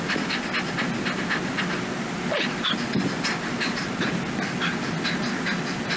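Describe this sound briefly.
A man breathing hard and fast, panting between heavy dumbbell reps, with a few louder gasps.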